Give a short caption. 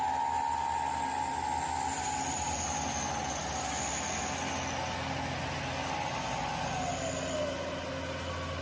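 Heavy diesel trucks driving past on the road, with the engines running under a low rumble and a steady whine.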